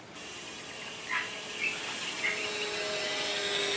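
The RC electric motor glider's 2212 2200 kV brushless motor and 6×4.5 propeller running in flight, heard as a high thin whine with a lower hum that slowly drops in pitch, growing louder after a short quiet start. A few bird chirps about a second and two seconds in.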